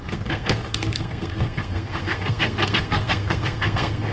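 Screwdriver scraping and picking old foam padding off the plastic backing of a car door panel: a quick, irregular run of short scratchy strokes, several a second, over a steady low hum.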